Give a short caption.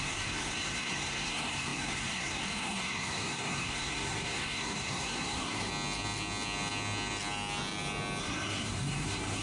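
Electric hair clipper buzzing steadily as it cuts a fade into the side of the head. Its tone changes.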